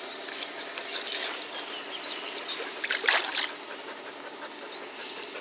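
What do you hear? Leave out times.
Water sloshing and trickling as a carp is put back into the lake.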